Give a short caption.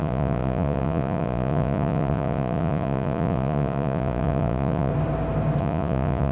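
Keisei 3500 series electric train: a steady hum with a constant high whine over a low rumble.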